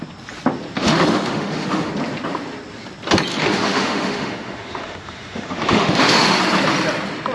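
Two-stroke dirt bike being kick-started: about three hard kicks, each turning the engine over against heavy compression with a short chuff, without it catching.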